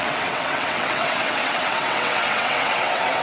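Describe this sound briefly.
Kobelco SK200 crawler excavator travelling on its steel tracks, the track links clattering steadily over the running diesel engine.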